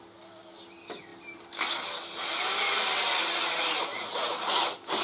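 Cordless drill running, boring a small hole in the top of a scroll saw's arm. It starts about one and a half seconds in, stops briefly near the end, then runs again.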